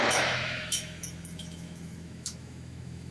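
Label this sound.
pistol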